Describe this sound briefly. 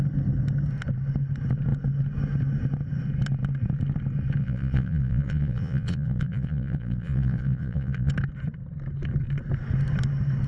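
Mountain bike descending a rough dirt singletrack: a loud, steady low rumble with frequent sharp clicks and knocks from the bike rattling over rocks and ruts.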